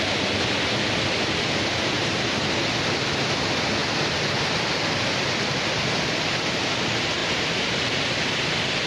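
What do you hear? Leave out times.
Waterfall cascading over rock terraces and stepped weirs: a steady, unbroken rush of falling water.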